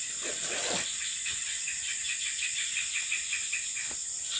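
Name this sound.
insects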